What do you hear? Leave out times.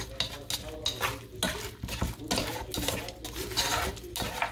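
Wooden chopsticks stirring chicken pieces in a nonstick pot.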